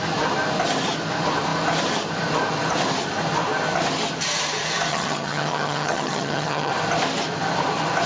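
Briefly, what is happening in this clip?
OMAS clamp-making machine running, forming metal strip into gas-pipe clamps: a steady mechanical clatter with regular knocks repeating at an even pace.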